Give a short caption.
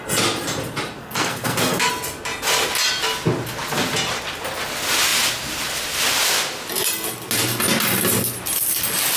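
A bunch of keys jangling and a key working the lock of a small metal apartment mailbox, its door clicking open and being handled.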